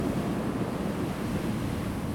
達仁鄉南田村, Taitung County - Rolling stones
Sound of the waves, Rolling stones
Zoom H2n MS +XY